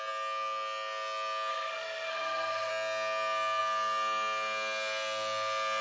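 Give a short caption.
Federal Thunderbolt 1000T civil defense siren sounding a steady tone for a tornado drill.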